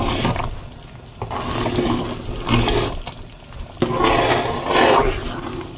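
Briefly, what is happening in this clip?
Metal spoon stirring thick cooked dal in a steel pot.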